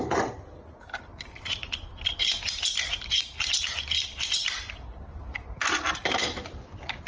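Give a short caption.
3D-printed plastic carrot knife fidget toys being flicked open and shut: rapid plastic clicking and clacking in runs, separated by short pauses.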